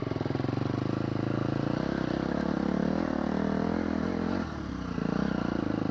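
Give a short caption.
Dirt bike engine revving up and down as it is ridden along a woods trail, the throttle opening and closing constantly, with a few short drops in loudness.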